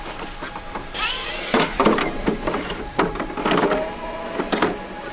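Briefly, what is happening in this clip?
Plastic RC truck body shell being lowered onto the chassis and pressed down into place: scattered clicks, knocks and rustles of plastic.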